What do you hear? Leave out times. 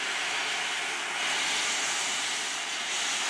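Loud steady hiss of steam blowing from the open cylinder drain cocks of Peppercorn A1 Pacific steam locomotive 60163 Tornado as it starts away with its train.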